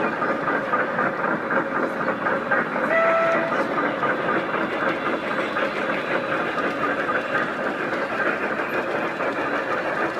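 Large-scale model steam train running with its on-board sound, giving a short steam-whistle toot about three seconds in, over a constant busy-hall din.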